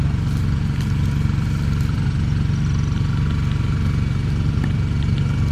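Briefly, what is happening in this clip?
A small engine running steadily at an even idle, with a regular low pulsing.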